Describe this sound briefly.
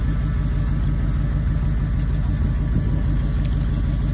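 An engine running steadily with an even, fast low pulse, while water gushes and splashes onto the ground.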